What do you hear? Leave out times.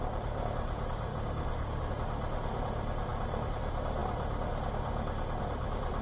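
Diamond DA40 light aircraft's engine and propeller running steadily at low power while taxiing, heard inside the cabin.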